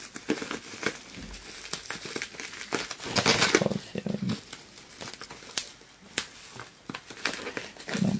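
Bubble wrap crinkling and brown packing tape tearing as a taped, bubble-wrapped box is unwrapped by hand, in irregular rustles and crackles, loudest about three and a half seconds in.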